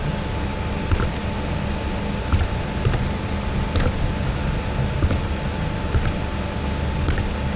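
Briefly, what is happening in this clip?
Computer keyboard keys clicking one at a time at a slow, uneven pace, some in quick pairs, as a password is typed in.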